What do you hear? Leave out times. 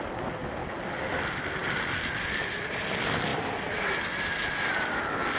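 Wind rushing over the camera microphone during paraglider flight, a steady, even roar.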